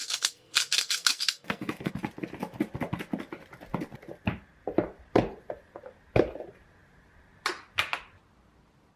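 A salt grinder twisted over a plastic food container, a fast run of grinding clicks for the first few seconds. Then the lidded plastic container of tofu cubes and starch is shaken gently: a handful of soft knocks. A light clink comes near the end.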